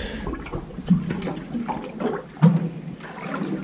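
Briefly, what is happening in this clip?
Water slapping against the hull of a small boat, with scattered knocks and handling noises as a fishing rod is worked.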